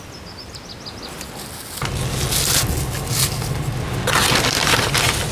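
A quiet stretch with a faint, short, descending bird trill, then, about one and a half seconds in, a steady low hum and fresh salad leaves rustling and crinkling in several short bursts as hands lay them on a plate.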